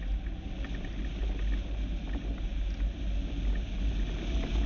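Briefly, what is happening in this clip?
Wind buffeting the microphone.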